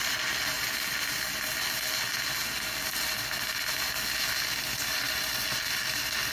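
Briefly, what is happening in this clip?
Stick (MMA) welding arc from a Weldinger EW 140 Mini inverter at 65 A, burning a 2 mm electrode on 3 mm steel: a steady crackling sizzle.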